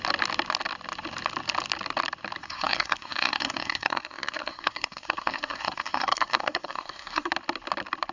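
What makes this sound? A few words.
rain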